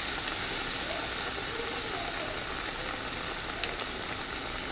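Beer-battered rockfish fillet, just lowered into hot frying oil, sizzling steadily with faint crackles. A single sharp click about four seconds in.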